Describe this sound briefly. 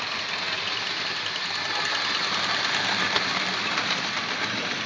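Two Hornby 0-6-0 model locomotives running on the layout's track, pulling a rake of six wagons: a steady mechanical whir of small electric motors and wheels on the rails. It grows louder and softer as the train circles past.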